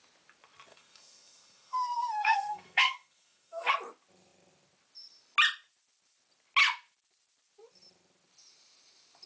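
A West Highland White Terrier whines in a wavering, falling tone, then gives four sharp barks spaced a second or so apart: frustrated demand barking at the other dog that is keeping its ball.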